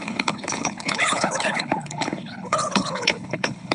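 Fired clay bricks clinking and knocking against one another as they are lifted off a loose pile by hand, an irregular string of sharp clacks with the loudest a little before the end.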